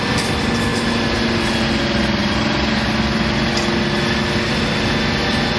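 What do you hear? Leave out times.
Class 55 Deltic's two Napier Deltic two-stroke opposed-piston diesel engines working hard under power, the steady 'Napier thrash', heard from the locomotive's cab window.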